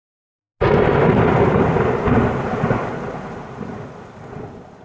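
Deep rumbling boom of a volcanic eruption. It starts suddenly about a second in and dies away over some four seconds.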